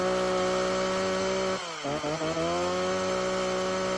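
Stihl 021 two-stroke chainsaw running strong at high revs; about halfway through the engine speed dips sharply and climbs back up within about half a second.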